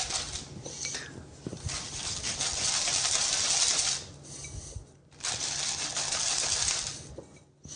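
Hand pepper grinder being twisted over the tuna, a fast crackly grating of peppercorns being cracked. It comes in three spells with short pauses between.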